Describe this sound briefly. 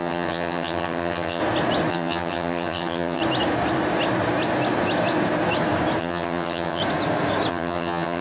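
Baby chicks peeping.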